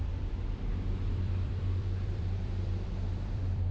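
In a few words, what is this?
ship engine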